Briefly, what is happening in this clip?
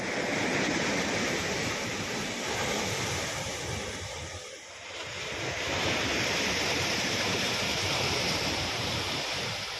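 Rough sea surf breaking and washing ashore, stirred up ahead of a storm.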